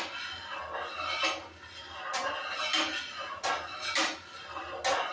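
Long-handled metal ladle knocking against the sides of a large metal stockpot as a pot of curry sauce is stirred: about seven separate clinks, irregularly spaced.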